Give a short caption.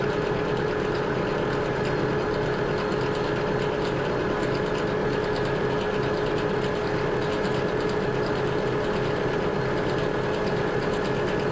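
Metal lathe running with a carbide-tipped tool taking a turning pass along a bar, a steady machine hum and whine.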